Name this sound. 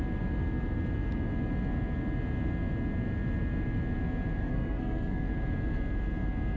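jet engine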